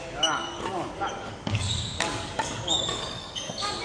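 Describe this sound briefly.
Feet thudding and court shoes squeaking on a sports hall floor during badminton footwork, with indistinct voices, all echoing in a large hall.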